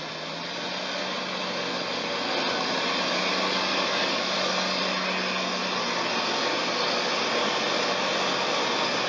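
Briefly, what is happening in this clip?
Caterpillar D6T bulldozer's diesel engine running steadily under load as it pushes mud with its blade.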